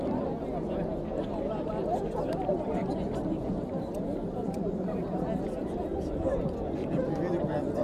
Ottignies-Louvain-la-Neuve, Belgique - Students evening break
After a long winter, it's the first real strong sunshine. I was curious to see the lake beach and make the detour. It was full of students taning, joking and drinking warm bad beers. This sound is an overview of the area.